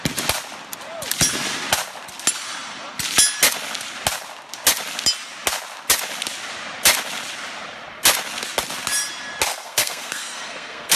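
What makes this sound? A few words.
rifle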